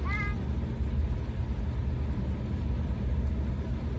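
Steady low rumble of a vehicle in motion, heard from inside it.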